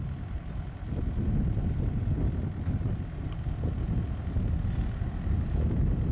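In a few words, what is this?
tractor engine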